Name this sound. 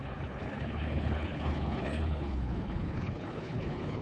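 pickup truck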